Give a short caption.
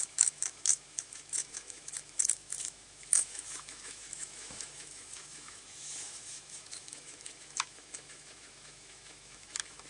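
Guinea pig nibbling and chewing a green leaf: bursts of quick, crisp little crunches with pauses between.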